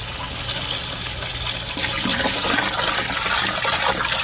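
Water from a garden hose pouring into a large aluminium crawfish-boil pot with a perforated basket insert, splashing onto the water already in the bottom. A steady rush that grows a little louder about two seconds in.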